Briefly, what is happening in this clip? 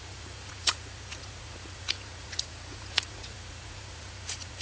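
Close-miked eating sounds: scattered short mouth clicks and smacks from chewing fried chicken and sucking sauce off the fingers, about a dozen in all. A steady low electrical hum runs underneath.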